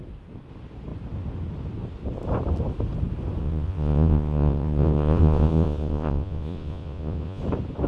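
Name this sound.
wind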